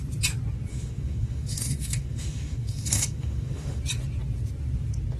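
Fabric scissors snipping through cloth, a faint run of irregular short snips, trimming the excess fabric off a sewn boxed corner of a tote bag.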